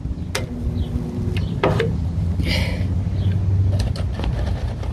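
Electric stud-welding dent puller at work on a car body panel: a few sharp clicks and a short hiss about three seconds in, over a low steady hum.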